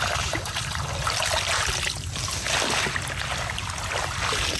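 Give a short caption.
Shallow marsh water sloshing and splashing as legs wade through it and a woven bamboo basket is pushed through the water and weeds, with a few short, louder swishes.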